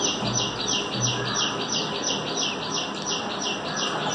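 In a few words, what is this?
bird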